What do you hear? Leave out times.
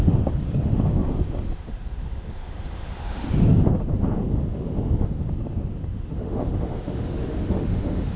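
Wind buffeting the microphone of a handheld camera in uneven gusts, a low rumble.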